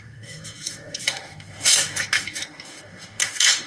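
Raw onion being cut: about five short, crisp crunching snips, the loudest about two seconds in and again near three and a half seconds.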